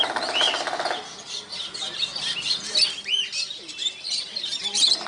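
A chorus of caged parrots and small cage birds, such as conures, lovebirds, cockatiels and budgerigars, chirping and calling over one another. Two louder raspy stretches stand out, one right at the start and one near the end.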